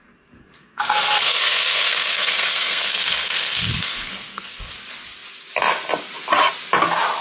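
Chopped carrot dropped into smoking-hot oil in a wok: a sudden loud sizzle about a second in that holds for a few seconds, then dies down. Near the end come a few short scrapes, a knife on a wooden cutting board.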